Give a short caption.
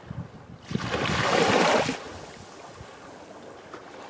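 Small waves washing up onto a sandy, shell-strewn beach.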